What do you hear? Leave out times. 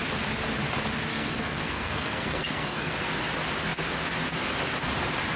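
Steady rain falling, with scattered sharp ticks of drops landing close by.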